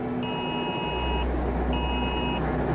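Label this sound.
emergency alert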